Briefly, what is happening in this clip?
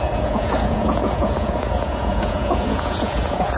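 Backyard chickens clucking quietly now and then, over a steady high-pitched insect drone.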